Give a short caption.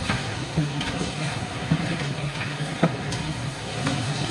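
Miele PT 5136 tumble dryer running in its drying phase: a steady hum from the motor and drum, with irregular light clicks and knocks as the load tumbles.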